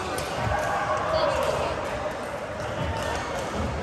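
Badminton rally sounds in a large echoing sports hall: sharp racket-on-shuttlecock hits and players' thudding footwork on the court, over a steady background of people's voices.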